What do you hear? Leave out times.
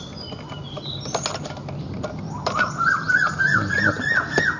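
Scattered metallic clicks and taps of a spanner working the bar nuts on a chainsaw. A bird calls with a few short whistles.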